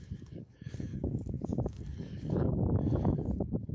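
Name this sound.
wind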